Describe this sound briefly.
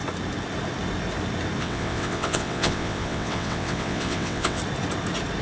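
Scattered sharp clicks and taps of a small screwdriver and the plastic housing of a metal detector's control box being handled while small screws are driven in, over a steady faint hiss.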